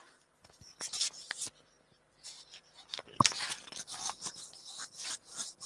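Scratchy, crackling noise in irregular bursts over a troubled webinar audio line, with a sharp click about three and a half seconds in.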